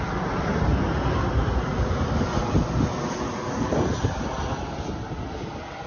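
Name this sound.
engine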